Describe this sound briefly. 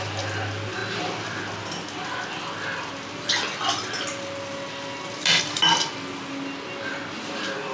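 Water being poured into a pressure cooker full of rice, a steady quiet pour.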